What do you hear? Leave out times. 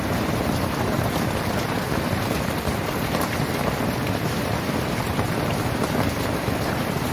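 Very heavy rain pouring down steadily, without thunder.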